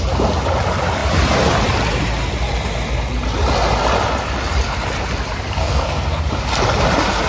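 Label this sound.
waves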